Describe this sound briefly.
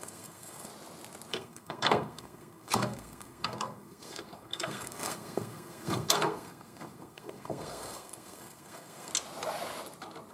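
Hand tools and metal suspension parts being handled and fitted: irregular clinks, clicks and knocks.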